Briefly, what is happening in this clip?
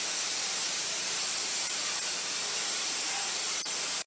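Wet sandblasting kit on a 4000 psi pressure washer blasting a jet of sand and water against a truck cab's sheet metal.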